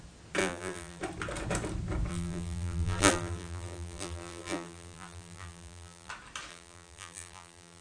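Small plastic Lego pieces clicking and clattering as they are handled and fitted together: irregular clicks, busiest in the first half, over a low rumble, with one sharp click about three and a half seconds in, then sparser clicks.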